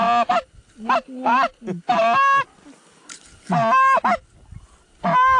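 Hand-blown goose call sounding about six Canada goose honks, each a low note breaking sharply up to a higher one, loud and close.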